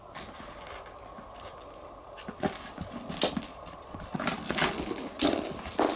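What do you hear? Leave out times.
Cats moving about on rugs and bedding.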